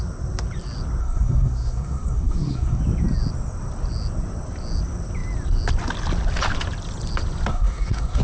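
Low rumble of wind on the microphone over quiet outdoor ambience; from about six seconds in, a run of sharp clicks and taps, the loudest right at the end.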